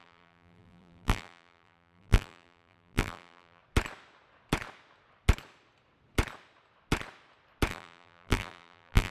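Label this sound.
carbine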